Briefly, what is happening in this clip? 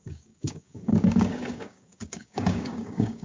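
Irregular knocks and bumps with rustling, as gear and the catch are handled in a small fishing boat.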